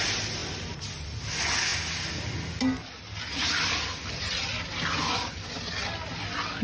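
Sugar poured into water in an iron kadai and stirred with a long metal ladle: swishing, sloshing strokes, with two sharp knocks of the ladle on the pan, one about two and a half seconds in and one near the end, over a steady low rumble.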